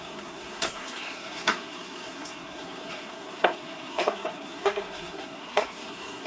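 Kitchen utensils and a plastic bowl knocking and clinking against a stainless steel stand-mixer bowl as coconut flakes are tipped in, about seven short knocks spread unevenly, over a steady low hum.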